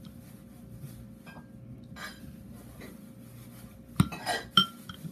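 Eating utensils clinking against a bowl: a few sharp clinks with a short ring, close together near the end.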